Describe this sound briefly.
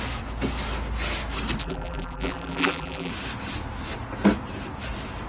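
Hands rubbing and pressing an adhesive strip down along the inside rim of a hard motorcycle saddlebag: a steady scratchy rubbing with small clicks, and a few knocks against the bag.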